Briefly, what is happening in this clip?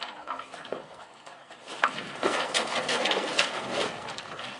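18 hp Noma lawn tractor being pushed by hand down metal loading ramps off a pickup bed: scattered clanks and creaks.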